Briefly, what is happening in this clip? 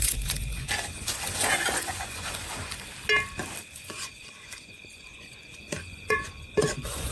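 Cooking over a wood fire: food sizzling in a steel pot, with a handful of sharp knocks and clinks of a spoon or ladle against the pot.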